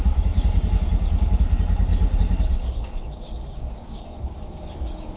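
A vehicle engine idling: a low, pulsing rumble that drops off and fades about two and a half seconds in.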